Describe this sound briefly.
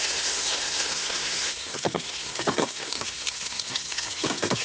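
Thick bone-in steak frying on a hot griddle pan, a steady sizzle that starts loud the moment the meat is laid down. A few sharp knocks break through.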